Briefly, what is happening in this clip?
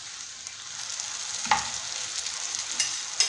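Zlabia batter frying in hot oil in a pan, sizzling steadily.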